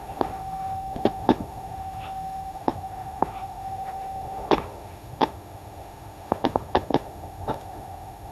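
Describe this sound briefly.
Scattered sharp clicks and taps at irregular intervals, often in pairs, over a faint steady high hum.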